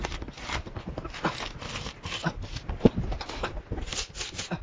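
Strong double-sided tape tearing as a flexible solar panel is pried up with a razor blade. It comes as irregular clicks and short rips, the sharpest about three seconds in.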